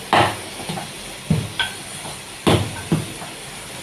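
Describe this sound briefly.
Wooden rolling pin rolling out naan dough on a steel plate: a string of irregular knocks and clatters as the pin comes down on the plate.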